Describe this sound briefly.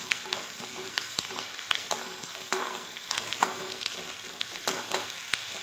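Chopped onion, capsicum and carrot sizzling in hot oil in a metal kadhai, with a perforated metal spatula scraping and clicking against the pan as they are stir-fried.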